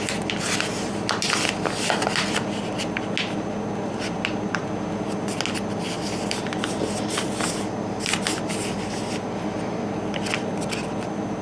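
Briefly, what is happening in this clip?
A sheet of paper being folded and creased by hand on a wooden tabletop.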